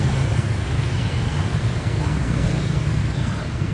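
Steady low rumble of street traffic, with faint background chatter.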